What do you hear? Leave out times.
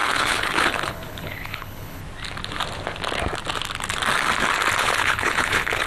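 Clear plastic bag crinkling as it is opened and handled and plastic pinwheel parts are taken out of it. The crinkling comes in two spells.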